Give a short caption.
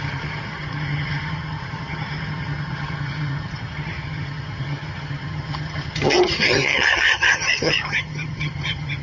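A person's voice.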